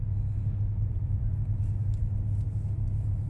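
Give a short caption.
Steady low rumble of road and engine noise heard inside a car's cabin while it drives along a highway.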